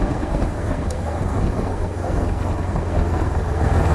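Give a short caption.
BMW R1150GS sidecar rig's boxer-twin engine running steadily while riding on a gravel road, with wind noise on the microphone and tyre noise from the gravel.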